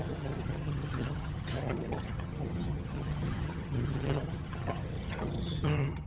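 Boat engine running steadily at low speed, with wind on the microphone and sea water washing around the hull. The sound drops away abruptly near the end.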